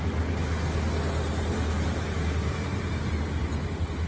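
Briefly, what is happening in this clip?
Taiwan Railway DR2800-series diesel multiple unit pulling out, its diesel engines running with a steady low drone under the noise of the passing cars.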